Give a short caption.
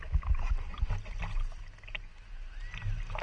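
Seawater sloshing and splashing against a camera held at the waterline in shallow surf, with a low rumble as waves buffet it. It comes in irregular loud surges with quieter gaps between them.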